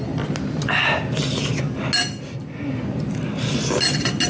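Metal fork clinking and scraping against a bowl of noodles, with a few sharp clinks, the loudest about two seconds in.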